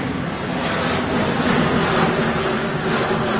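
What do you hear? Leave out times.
Boeing 737-800 airliner's twin CFM56-7B turbofan engines passing low overhead on final approach: a jet roar that grows steadily louder.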